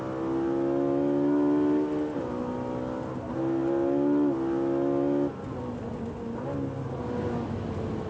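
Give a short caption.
Ferrari supercar engine at full throttle on a track lap.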